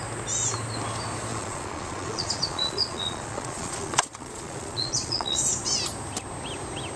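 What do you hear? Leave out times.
Small birds singing in the trees by the water.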